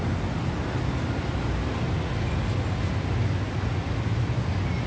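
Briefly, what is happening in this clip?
Steady low rumble of idling passenger minivans and passing traffic, even all through, with no single event standing out.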